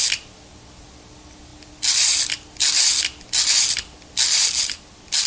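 Curta mechanical calculator's crank turned by hand, each turn a ratcheting mechanical whir about half a second long. There is one turn at the start, then after a short pause five more turns in quick succession: repeated subtractions in a long division.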